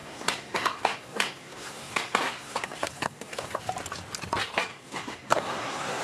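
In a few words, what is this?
firewood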